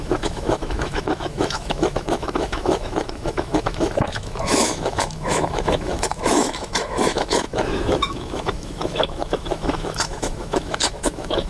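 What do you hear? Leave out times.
Close-miked eating: a person chewing food, a dense run of small wet mouth clicks and crackles that now and then grows louder for a moment.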